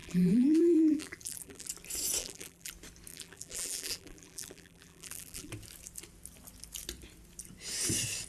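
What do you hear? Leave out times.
A person eating by hand and chewing food, heard as a long run of short mouth clicks and smacks.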